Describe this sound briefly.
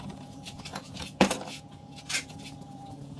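Metal tools and small metal parts clinking and knocking during hand work on a brush cutter engine: scattered sharp clicks.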